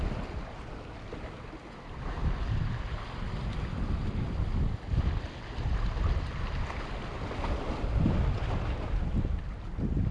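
Wind buffeting the microphone in uneven gusts over small sea waves washing and splashing against rocky limestone shoreline.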